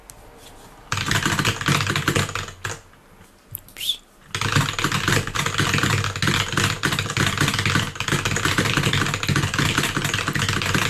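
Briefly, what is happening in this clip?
Computer keyboard typed at speed-test pace: a dense, unbroken clatter of keystrokes.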